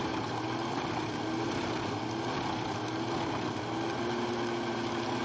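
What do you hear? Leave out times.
Eschlböck Biber 92 drum wood chipper running under load, chipping a log: a loud, dense, continuous machine din. A humming tone in it wavers.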